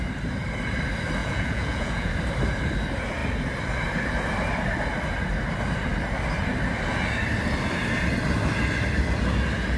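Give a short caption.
Intermodal container freight train passing at speed over a level crossing: a continuous heavy rumble of wagons and wheels on the rails.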